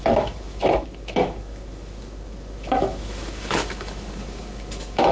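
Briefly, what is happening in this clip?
White bowls being handled and set down on a table while balloons are tipped out of them: a series of short knocks and clinks.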